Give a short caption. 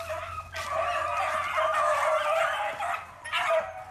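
A pack of hunting hounds baying and yipping together in the brush while running a trail.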